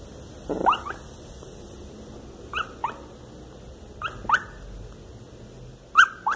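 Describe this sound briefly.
Lhasa Apso puppy yipping and whimpering in its sleep during a bad dream.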